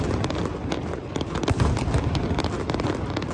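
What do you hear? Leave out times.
Fireworks display: a dense, unbroken run of rapid bangs and pops.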